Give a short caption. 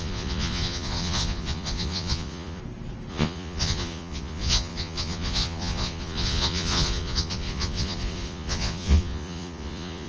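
Typing on a computer keyboard.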